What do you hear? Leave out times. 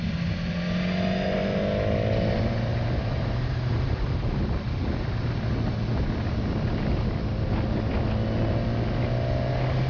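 Motorcycle engine running while riding, heard over a steady rush of wind and road noise. Its pitch holds steady for long stretches and rises several times as the rider accelerates out of bends.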